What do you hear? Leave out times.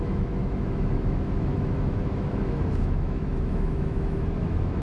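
Proton Saga FLX with CVT heard from inside the cabin while accelerating on the road: the engine drones at a near-constant pitch, held around 3,000 rpm by the CVT as the car gains speed, over steady road and tyre rumble.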